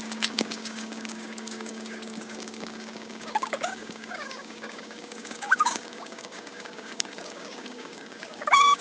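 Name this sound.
footsteps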